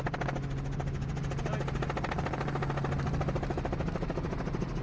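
Helicopter engine and rotor running steadily in flight, heard from inside the cockpit: a loud, steady drone with a fast, even pulsing.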